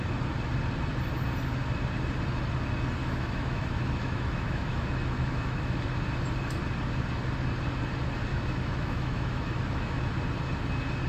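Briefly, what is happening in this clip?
Fire apparatus diesel engines running steadily at a structure fire: a constant low hum under an even rushing noise, unchanging throughout.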